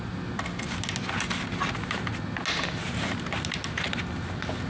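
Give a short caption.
Cordless Milwaukee ratchet whirring in three short bursts as it spins out BMW S54 oil pan bolts, with scattered light clicks of the ratchet and bolts between the bursts.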